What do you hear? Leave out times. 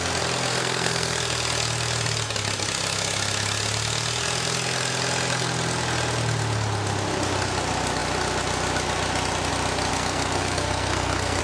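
Farmall 140 tractor's C-123 four-cylinder engine running through a straight exhaust pipe with no muffler.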